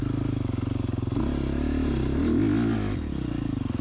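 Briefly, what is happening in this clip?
Dirt bike engine ridden hard through an enduro trail, its revs rising and falling over and over as the throttle is worked, with clatter and scraping over the top.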